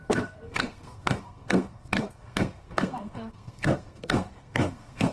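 Meat cleaver chopping on a wooden chopping board in steady, even strokes, a little over two a second.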